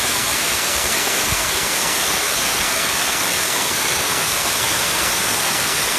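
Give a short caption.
Water rushing steadily over the rocky ledges of a river cascade, a constant even noise.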